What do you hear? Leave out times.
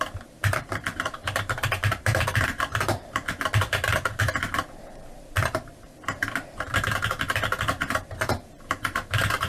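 Typing on a computer keyboard: fast, irregular bursts of keystrokes with short pauses between them.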